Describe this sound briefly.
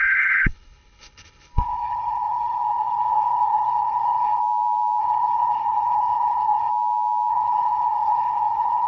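Emergency Alert System SAME header.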